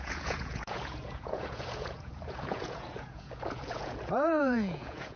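Footsteps wading and sloshing through shallow floodwater and waterweed, with wind rumbling on the microphone. About four seconds in, a man shouts a loud "hey!".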